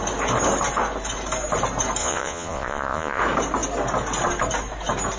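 Foosball table in fast play: a rapid run of irregular clacks and knocks as the ball is struck by the figures and the rods rattle, over faint background voices.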